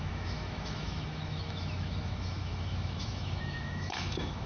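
Hunting slingshot fired with an arrow through an archer's hair-trigger release: a sharp snap of the bands about four seconds in, and a quarter second later a second, sharper knock as the arrow strikes the target.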